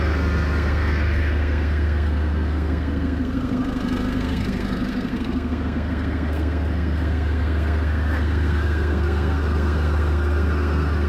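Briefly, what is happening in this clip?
Clark forklift's engine idling steadily, a deep even hum.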